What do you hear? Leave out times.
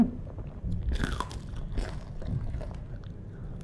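Close-miked chewing and crunching of crisp fried fish with rice.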